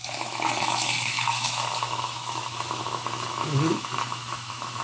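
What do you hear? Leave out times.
Coca-Cola poured from a can into a glass packed with ice.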